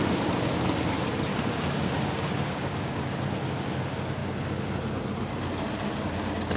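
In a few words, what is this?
race car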